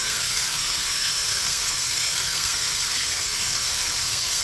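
Ground-beef burgers frying in a skillet on a gas stove: a steady sizzling hiss.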